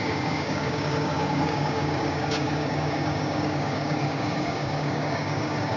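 Kearney & Trecker milling machine running steadily: a constant hum with several steady tones, and a faint click just under two and a half seconds in.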